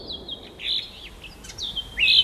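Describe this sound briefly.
Bluebirds singing.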